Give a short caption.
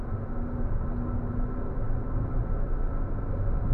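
Coach bus on the move, heard from the driver's cab: steady engine drone and road rumble, the engine note drifting slightly up and down.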